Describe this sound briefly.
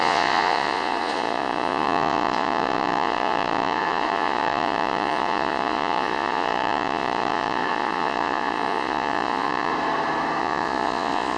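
Hi-rail maintenance truck's engine running steadily.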